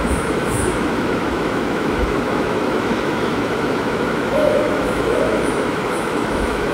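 Hands kneading and pressing a lump of dough in a steel plate, soft and faint, with a few low knocks, over a steady rushing background noise. A brief faint tone is heard about four seconds in.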